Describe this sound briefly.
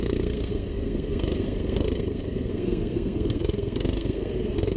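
Small single-cylinder go-kart engine running hard at fairly steady revs, with some rattling.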